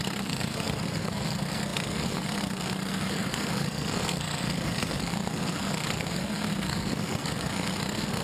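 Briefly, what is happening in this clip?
Dirt-track race car engine running hard at racing speed, heard from the cockpit: a loud, steady, rattly drone that hardly changes in level.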